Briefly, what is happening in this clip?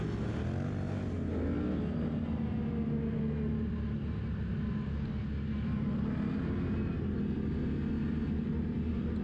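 ATV engine running at low revs.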